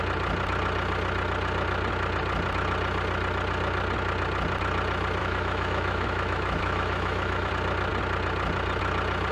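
Tractor engine idling steadily with an even, unchanging beat.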